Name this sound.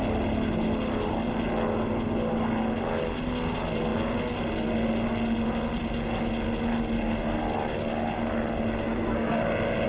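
machine drone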